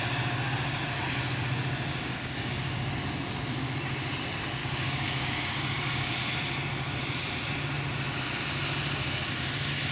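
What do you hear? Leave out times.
Towboat's diesel engines droning steadily as they labor to push a heavy barge tow upstream, a constant low hum with a hiss above it.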